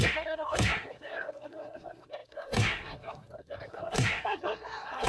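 Five sharp, loud slaps land during a brawl, two in quick succession at the start and then about every second and a half. Men's voices shout and yell between the blows.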